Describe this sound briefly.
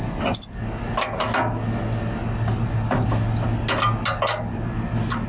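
Adjustable wrench clicking and clinking on the steel tensioning bolt and check nut of a belt-drive blower motor's sliding base, in irregular metal taps as the check nut is tightened after tensioning the drive belt. A steady low hum runs underneath throughout.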